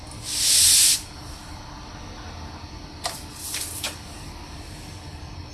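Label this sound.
hiss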